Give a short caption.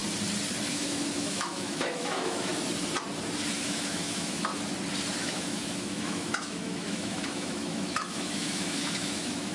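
Metal ladle stirring and scraping a thick masala gravy in a wok over a gas burner, with scattered clicks of the ladle against the pan over a steady sizzle. A steady low hum runs underneath.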